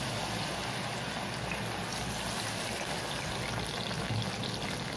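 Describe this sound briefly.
Coated soya chunks deep-frying in hot oil: a steady sizzle with scattered pops and crackles.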